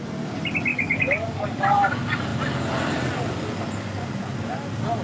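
Street background noise: traffic with a steady low hum that swells and fades around the middle, and faint voices. A quick run of about six short, high chirps comes about half a second in.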